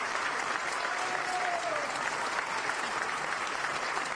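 Large audience applauding steadily, a dense even clatter of clapping hands.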